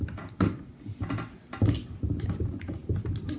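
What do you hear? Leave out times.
Irregular small clicks and taps of hands working on a 12 V sealed lead-acid battery: a wire connector being pushed onto a terminal and a plastic connector bracket with its wires being fitted over the top.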